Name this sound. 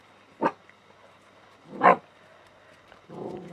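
puppy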